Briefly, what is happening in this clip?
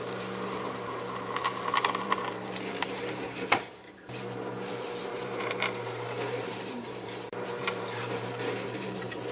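Benchtop drill press running with a steady motor hum as its bit cuts holes in a metal V-channel track.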